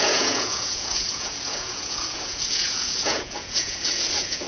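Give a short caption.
A garden hose spray nozzle jets water onto the hull of an aluminum Lund boat and its trailer. It makes a steady hiss with irregular louder splashes as the stream sweeps across the metal.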